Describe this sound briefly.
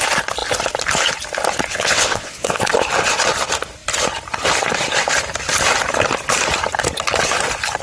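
Raw chicken feet mixed by hand with a wet red seasoning paste in a plastic basin: irregular squelching, with clicks as the feet slide and knock against each other.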